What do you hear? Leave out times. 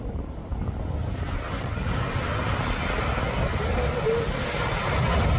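Airbus A319 twin jet engines during the landing roll: faint at touchdown.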